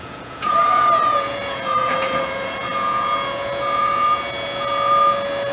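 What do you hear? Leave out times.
Grove SM2632BE electric scissor lift.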